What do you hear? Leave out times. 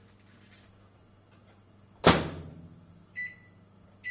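Rustling and crinkling of a cardboard food box and its tray.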